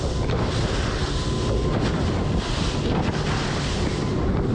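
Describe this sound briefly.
Heavy wind buffeting the microphone on an aluminium boat running at speed through rough, choppy water.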